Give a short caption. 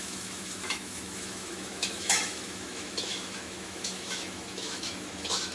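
Food stir-frying and sizzling in a wok, with a metal ladle scraping and clanking against the pan at irregular intervals. A steady low hum from the kitchen equipment runs underneath.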